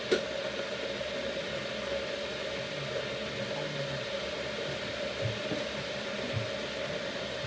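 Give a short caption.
Steady whirring hum of a household appliance.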